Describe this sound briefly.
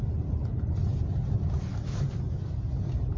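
Dacia Sandero Stepway heard from inside the cabin, driving slowly over a rough track: a steady low engine and tyre rumble.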